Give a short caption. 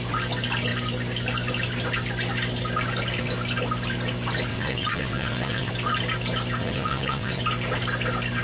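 Aquarium water trickling and bubbling, with many small irregular drips and splashes, over a steady low pump hum.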